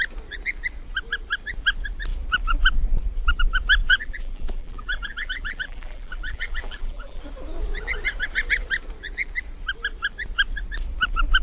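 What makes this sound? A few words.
songbird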